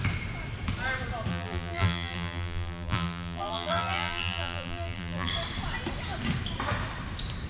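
A volleyball rally on a hardwood gym court: sharp smacks of hands on the ball about once a second, the loudest a little past two and a half seconds in. Sneakers squeak on the floor between hits, and players call out, all echoing in the large hall.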